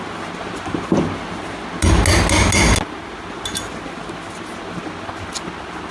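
Small steel pistol parts and tools clinking and rattling during reassembly of a Beretta Model 1934 frame: a single knock about half a second in, a second of dense metallic clatter, then a few light clicks.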